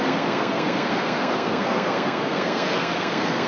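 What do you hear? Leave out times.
Ocean surf breaking and washing up a sandy beach, a steady even rush of waves.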